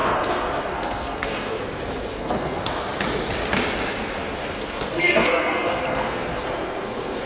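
Echoing sports-hall ambience during an amateur boxing bout: a steady wash of crowd and corner voices, broken by several sharp thuds of gloves and feet in the ring. A single raised voice calls out about five seconds in.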